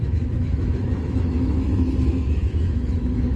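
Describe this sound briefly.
Loud, steady rumble of a long freight train's cars rolling past close by: tank cars, a gondola and flatcars running over the rails at low speed.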